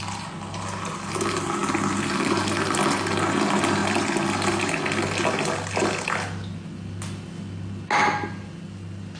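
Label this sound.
pouring water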